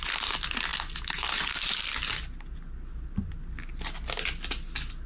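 Foil wrapper of a Panini Absolute Football card pack crinkling and tearing as it is pulled open. The crinkling stops abruptly about two seconds in, followed by a few soft rustles as the stack of cards is handled.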